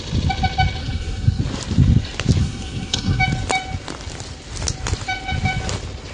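A horn sounds three short toots, spaced about two seconds apart, over a low rumble, with several sharp clicks in between.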